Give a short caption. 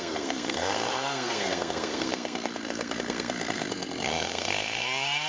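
Gasoline chainsaw ripping lengthwise along a log under steady throttle.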